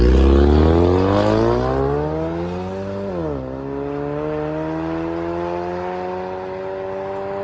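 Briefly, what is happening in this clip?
Ford Mustang 2.3 EcoBoost turbocharged four-cylinder through a JHG valved mid- and rear-section exhaust, accelerating hard away.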